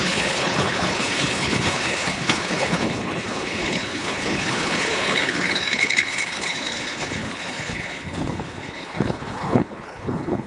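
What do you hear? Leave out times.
Freight train of autorack cars rolling past: a steady rumble and rattle of steel wheels on the rails.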